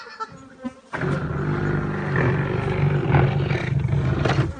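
A swarm of agitated Africanized honey bees buzzing: a steady low hum that starts about a second in and stops just before the end. The bees are stirred up from an aggressive hive in the wall.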